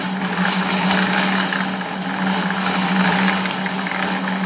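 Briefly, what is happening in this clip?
Small drum concrete mixer running, its motor humming steadily while the mortar tumbles and rattles inside the turning drum, with irregular scraping and knocking as the hoe works the mix at the drum's mouth.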